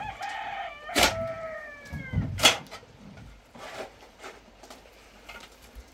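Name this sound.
shovel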